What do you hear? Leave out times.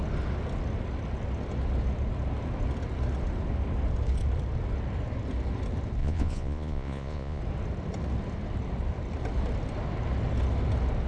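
Steady wind noise on the microphone and road noise from a moving bicycle.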